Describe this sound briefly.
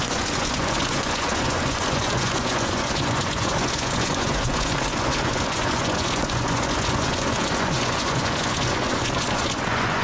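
Heavy rain pouring down in a steady, dense hiss.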